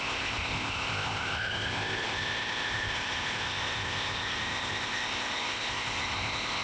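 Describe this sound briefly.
Turbocharged 2JZ-GE inline-six in a Lexus IS300 on a chassis dyno making a power pull. It runs up through the gears.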